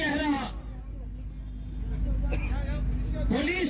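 A man's speech through a handheld microphone, broken by a pause of about two seconds, over a steady low rumble with faint background voices.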